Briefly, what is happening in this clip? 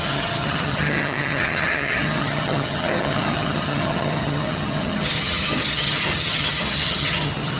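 Dr. Fritsch laser welding machine welding diamond segments onto a saw blade's steel centre.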